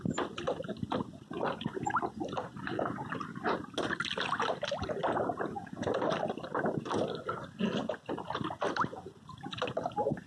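Sea water sloshing and splashing around a paddled canoe, in many short, irregular splashes.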